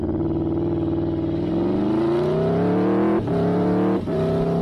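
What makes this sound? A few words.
motorcycle engine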